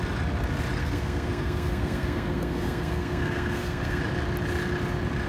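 Steady city din: a low rumble of distant traffic with a faint steady hum over it.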